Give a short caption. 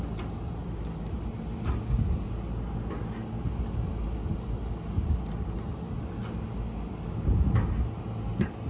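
Steady low machine hum and rumble, with a few short metallic clicks and ticks as needle-nose pliers pick at the crushed fins of an aluminium microchannel condenser coil.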